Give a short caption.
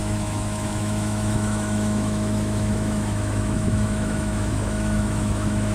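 Boat motor running at a steady, unchanging pitch as the boat cruises.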